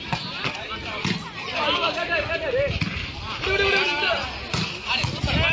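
Volleyball being struck by hand during a rally: a serve and several further sharp slaps of palm and forearm on the ball, with players' and spectators' voices shouting and calling over them.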